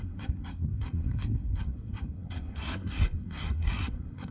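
Sailboat's wheel-mounted autopilot drive steering the helm, chirping in quick short rasps, 'chee, chee, chee', about three a second, over a steady low hum.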